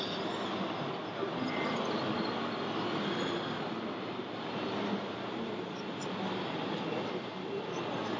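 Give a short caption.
Steady rumbling din, with no pauses or sharp events: a large radio-controlled Hitachi ZW550 wheel loader model running over dirt, mixed with the noise of a big hall.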